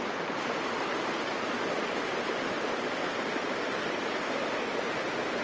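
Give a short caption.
A steady rush of stream water cascading over rocks and splashing into pools.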